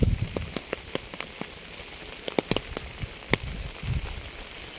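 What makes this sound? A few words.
rain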